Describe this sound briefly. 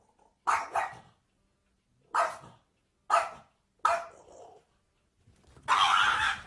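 Small dog yipping.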